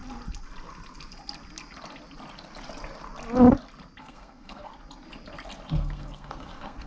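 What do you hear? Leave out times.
Engine oil from a Rotax aircraft engine trickling into a bucket during an oil change, a steady liquid trickle.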